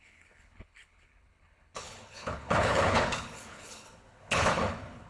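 Metal spoon scraping and knocking around inside a steel cooking pot while stirring, starting suddenly about one and a half seconds in, with two loud bursts.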